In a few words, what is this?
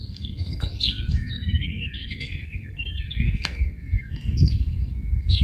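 bird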